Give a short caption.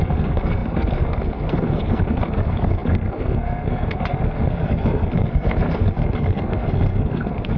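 Off-road vehicle driving along a dirt road, heard from a camera on its hood: a steady low engine and road rumble with wind on the microphone.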